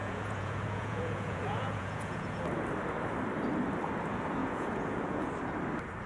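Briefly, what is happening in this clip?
Indistinct distant talking over a steady outdoor background rumble.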